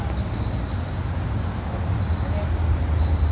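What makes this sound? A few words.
cricket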